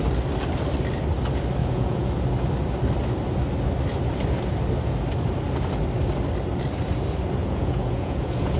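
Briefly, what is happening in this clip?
Steady low engine drone and tyre-and-road noise heard from inside a truck's cab while driving on cracked pavement.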